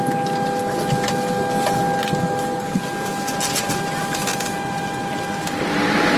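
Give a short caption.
Boeing 787-8 cabin noise: a steady air-conditioning hum with a few steady tones and scattered clicks and knocks while passengers board.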